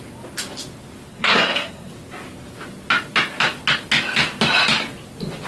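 Monopoly pieces clicking and tapping on the game board and tabletop: one louder clack about a second in, then a quick run of about eight taps.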